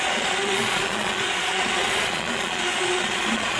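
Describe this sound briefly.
Electric hand mixer on a stand running steadily, its beaters whisking waffle batter in a stainless steel bowl.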